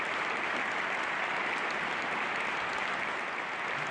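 Audience applauding steadily, a dense, even clapping, with the choir on stage clapping along.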